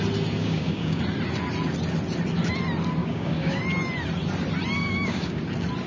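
Newborn kittens mewing: a few short, thin, high calls, each rising and falling in pitch, the longest about four seconds in.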